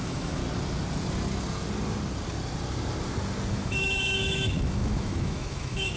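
Scooter and motorcycle engines running with road noise while riding in traffic. A vehicle horn toots for under a second about four seconds in, and again near the end.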